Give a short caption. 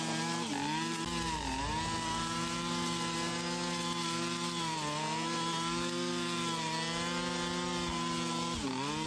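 Two-stroke brush cutter with a nylon-cord head running at high revs while cutting grass. Its pitch dips sharply and recovers again and again as the cord bites into the grass and loads the engine.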